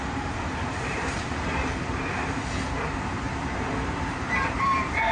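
Odakyu 3000 series electric train heard from inside its motor car (Mitsubishi IGBT-VVVF inverter) while running along the line. There is a steady rumble of wheels on rail and running gear, with a few brief higher-pitched tones near the end.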